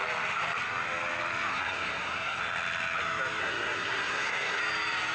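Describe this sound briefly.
Align T-Rex 550 electric RC helicopter spooling up.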